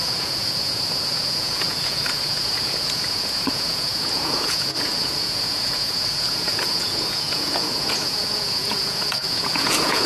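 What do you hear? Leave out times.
Forest insects keeping up one steady high-pitched drone, with a few faint short clicks and rustles here and there.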